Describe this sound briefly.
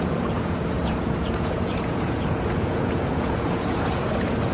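Gentle water lapping against a rocky shoreline, with a faint steady hum and a few short, high chirps.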